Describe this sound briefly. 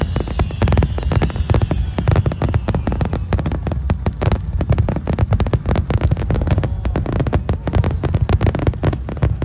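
Fireworks display.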